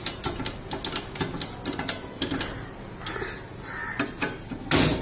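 Hand screwdriver driving screws through a metal TV mounting plate: irregular light clicks and scrapes of the bit turning in the screw heads, with one sharp knock about four and a half seconds in.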